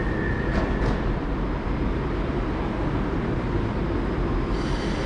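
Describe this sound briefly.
Moscow metro 81-765 'Moskva-2019' train standing at the platform, giving a steady running noise.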